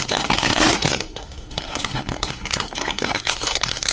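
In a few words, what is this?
card pack wrapper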